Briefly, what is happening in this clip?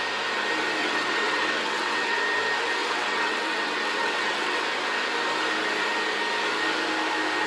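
Vintage Hoover Convertible Model 70 upright vacuum cleaner running steadily as it is pushed over carpet: an even motor rush with a steady high whine.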